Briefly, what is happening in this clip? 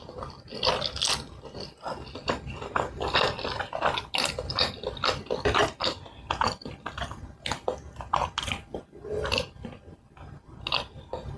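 Close-miked eating of spicy cheese instant fried noodles (mi goreng): chewing, noodles being sucked in, and a steady run of sharp wet mouth clicks and smacks.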